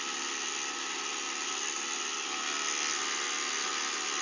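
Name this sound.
milling machine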